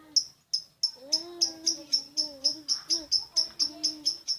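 A lovebird gives sharp, high, repeated chirps that speed up to about five a second: a female calling for the male. Underneath, quieter, runs a low wavering tone held for a second or more at a time.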